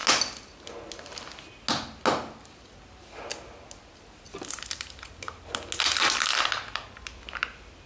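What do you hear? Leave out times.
Kinder Joy egg being unwrapped by hand: the foil wrapper crinkles and tears in irregular bursts, with sharp clicks and snaps from the plastic egg.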